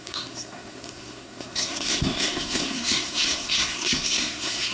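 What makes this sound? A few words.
slime stirring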